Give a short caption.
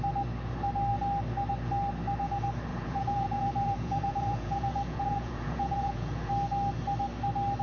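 W1AW Morse code (CW) signal received on the 80-metre amateur band at 3581.5 kHz and heard from a shortwave receiver's speaker. It is a single steady beep keyed on and off in dots and dashes, over a steady background hiss and hum.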